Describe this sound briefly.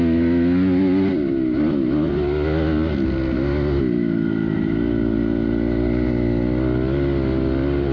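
Honda CRF250R four-stroke motocross bike engine, heard close from on board, revving up and down continually as it is ridden through the gears.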